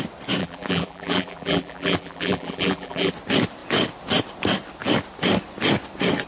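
A reindeer skin being scraped by hand to remove loose flesh and smooth the surface, in steady rhythmic rasping strokes, about two and a half a second, which stop near the end.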